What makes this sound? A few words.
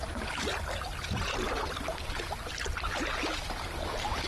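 kayak paddle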